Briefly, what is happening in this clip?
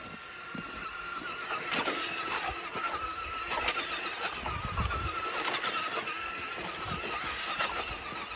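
Traxxas Rustler RC truck's electric motor and gears whining as it spins through snow.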